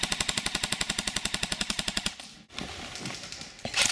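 Airsoft electric rifle firing full-auto: one rapid, evenly spaced burst of about two seconds, then a second burst starting near the end.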